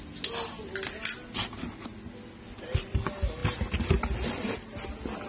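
Cardboard shipping box being opened by hand: tape pulling off and flaps bending, a series of sharp crackles and rustles in two bunches.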